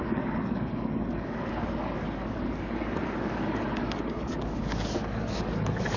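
Steady drone of a helicopter flying overhead, blended with city traffic noise, with a few brief knocks near the end.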